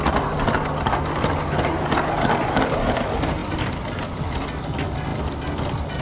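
Motorized LEGO train running on plastic LEGO track: a steady electric-motor hum with frequent sharp clicks of the wheels going over the track joints, heard close up from the moving train.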